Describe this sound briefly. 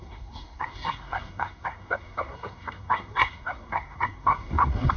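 Yorkshire terrier puppy whimpering.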